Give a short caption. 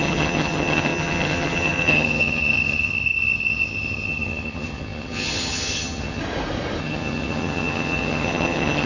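Cars of a double-stack container train rolling past: a steady rumble and clatter of steel wheels on the rails.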